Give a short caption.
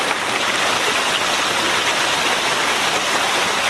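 Steady rushing of a shallow mountain stream running over rocks.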